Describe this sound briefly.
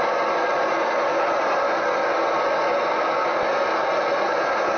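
Steady roar of a restaurant wok range.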